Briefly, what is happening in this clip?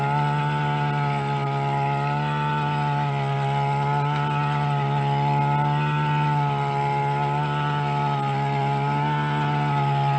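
Backpack brush cutter's small engine running at high speed under load as its shaft head digs a trench in the soil. The pitch wavers up and down.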